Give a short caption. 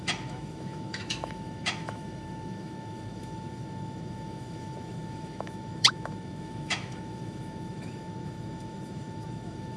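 Steady airliner cabin hum with a faint constant tone. About six short, high squeaks break over it.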